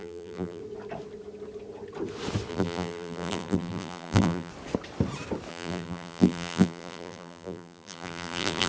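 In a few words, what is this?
fishing reel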